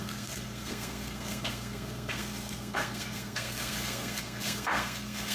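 Soft eating noises, a few short mouth clicks and smacks while fried shrimp is being eaten, the loudest about four and a half seconds in, over a steady low electrical hum.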